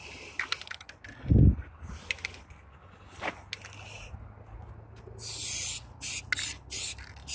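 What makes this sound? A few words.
spray can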